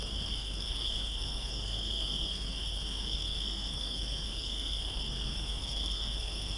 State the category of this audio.
Soundscapes > Nature